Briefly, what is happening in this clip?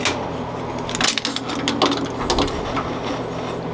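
Scattered light metallic clicks and clinks from hands handling and adjusting the depth-stop parts of a bench drill press, over a steady low hum.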